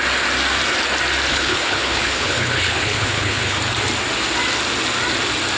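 Water sprinkling from a watering can's rose onto the mulched soil of potted bonsai trees: a faint, steady shower.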